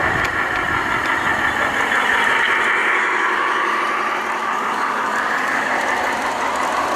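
O- and G-gauge model trains running on a layout: a steady whirring rattle of wheels on track and motors, with a whine that slowly rises and falls in pitch as the trains pass.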